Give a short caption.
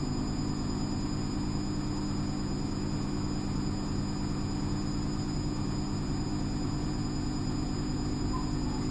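Front-loading washing machine running on a 60°C cotton programme: a steady whine and hum from the motor as the drum turns, unchanging throughout.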